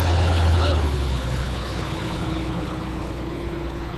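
A motor vehicle going by on the road: a deep rumble that dies away about a second in, leaving a fainter, steady drone.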